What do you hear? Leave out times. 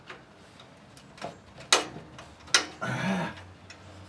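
Scattered light clicks and small metallic rattles of hands working a throttle cable loose from a mini bike engine's carburetor linkage.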